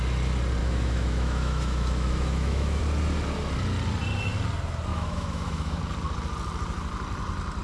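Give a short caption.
Honda Activa scooter's engine running while ridden.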